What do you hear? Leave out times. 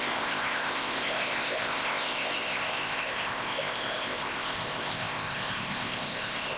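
Steady outdoor background noise, an even hiss, with faint short high chirps here and there.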